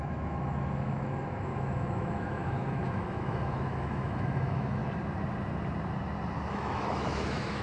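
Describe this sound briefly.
Exo commuter train passing close by, led by a Bombardier ALP-45DP dual-mode locomotive running on its diesel engines.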